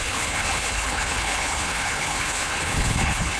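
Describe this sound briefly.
Handheld hair dryer running steadily, a rushing hiss of blown air as hair is blow-dried.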